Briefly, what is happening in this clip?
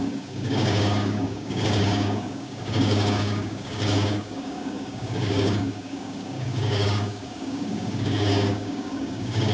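CNC double-spindle horizontal boring machine at work: a steady hiss of coolant spray.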